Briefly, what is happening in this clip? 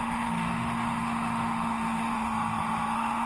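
Triumph Daytona 675's three-cylinder engine, fitted with an Arrow exhaust, running hard on track and heard from a camera mounted on the bike. Its pitch climbs and falls through the corners, and it jumps abruptly at gear changes.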